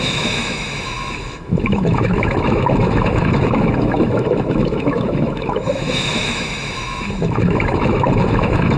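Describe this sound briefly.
A scuba diver breathing underwater through a regulator.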